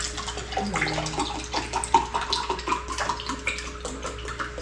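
Aloe vera drink being poured from a bottle into a drinking glass, a continuous splashing, gurgling stream as the glass fills.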